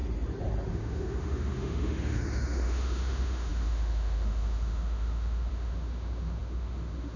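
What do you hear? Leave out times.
MAZ-203 city bus engine pulling away from the stop and passing close by.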